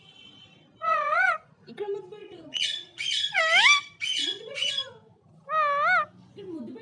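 Pet parakeets calling: a loud warbling call that rises and falls, given three times, and in the middle a quick run of about five harsher screeches.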